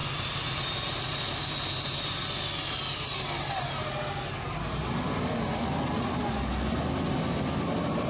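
A 4x4 pickup's engine idling steadily.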